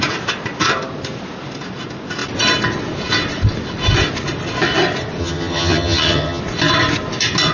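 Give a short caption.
Light metallic clicks and clinks of small hand tools on a bicycle rim and spoke nipple, as a spoke nipple driver and a spoke wrench are fitted and turned.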